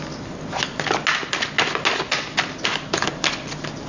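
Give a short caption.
A deck of tarot cards being shuffled by hand: a run of quick, irregular card flicks and slaps.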